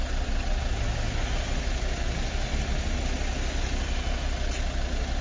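Fire truck's engine idling close by: a steady, constant low rumble.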